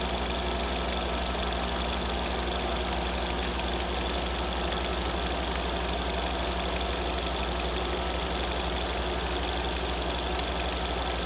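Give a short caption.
Super 8 film projector running: a steady hum and whir from its motor and film transport.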